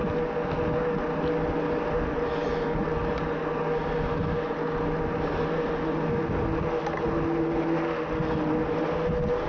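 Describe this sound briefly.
Bosch Performance Line e-bike motor whining steadily under assist, over a rough rumble of wind and riding noise.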